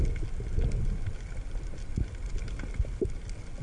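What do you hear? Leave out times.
Water sloshing and gurgling around a camera in the sea, a low rumble dotted with small clicks.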